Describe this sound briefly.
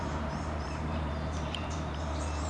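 Small birds chirping and singing in many short, high calls over steady outdoor background noise.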